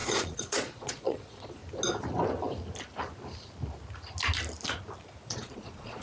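People eating spicy ramen noodles: slurping and chewing, with scattered short wet sounds and sharp little clicks.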